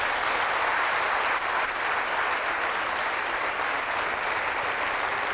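Large audience applauding steadily, a dense sustained clapping that begins at once as a speech ends.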